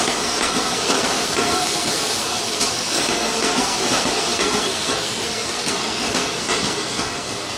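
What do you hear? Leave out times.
Hanshin Railway electric train running through the station, its wheels clacking over rail joints with many sharp clicks over a steady rumble.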